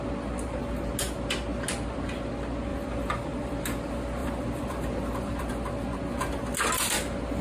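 Screws being worked loose with a hand screwdriver inside a steel computer case: scattered light metallic clicks, then a quick cluster of louder metal clinks about six and a half seconds in, over a faint steady hum.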